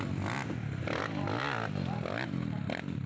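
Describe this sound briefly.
Several dirt bike engines idling and revving as the bikes pull away one after another, with people's voices mixed in.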